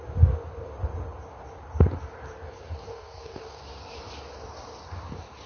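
Crickets chirping in a steady, high-pitched trill, with a couple of soft low thumps about half a second and one and a half seconds in.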